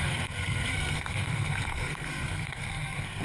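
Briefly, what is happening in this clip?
KTM motocross bike engine revving hard and backing off again and again as the rider works the throttle around the track and over jumps.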